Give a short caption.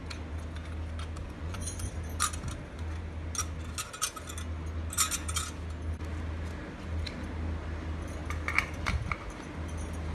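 Scattered light metallic clinks and jingles as a small brass oil lamp is taken apart and handled, with the bangles on the wrists jingling.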